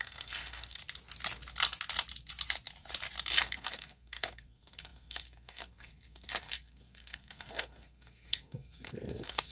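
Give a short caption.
Foil Pokémon booster-pack wrapper being torn open and crinkled by hand: irregular ripping and crackling.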